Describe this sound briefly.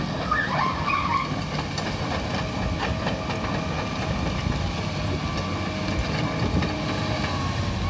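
Fiat Kobelco EX355 crawler excavator's diesel engine running steadily as the machine digs and swings in gravel. A few sharp knocks come from the steel bucket working the gravel.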